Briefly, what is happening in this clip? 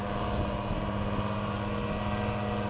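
Paramotor engines and propellers droning steadily, more than one at a time.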